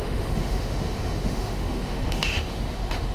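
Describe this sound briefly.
Freight train of covered hopper wagons rolling past: a steady rumble of wheels on the rails, with a couple of sharp clicks later on.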